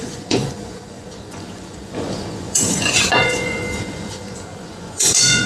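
Metal spatula scraping and knocking in a wok as food is scooped out, with a few sharp clinks that ring on briefly, the loudest about five seconds in.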